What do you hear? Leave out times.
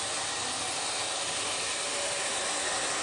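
Handheld hair dryer blowing steadily while hair is combed and dried.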